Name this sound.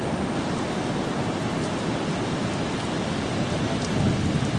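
surf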